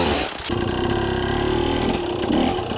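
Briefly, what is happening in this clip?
Beta enduro dirt bike engine running close by, the throttle rising and falling unevenly as it works at low speed.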